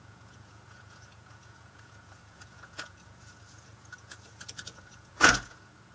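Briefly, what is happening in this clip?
Rally car's engine idling low and steady.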